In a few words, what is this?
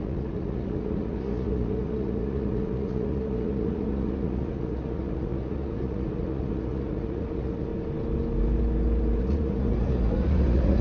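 bus engine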